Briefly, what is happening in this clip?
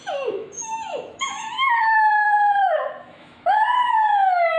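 A puppy howling over and over.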